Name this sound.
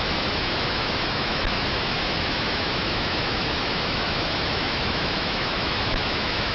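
static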